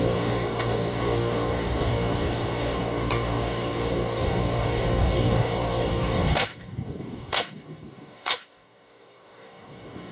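Pneumatic nail gun firing three times, about a second apart, driving fasteners into the wooden frame. Each shot is a sharp crack over a steady hum that drops away at the first shot.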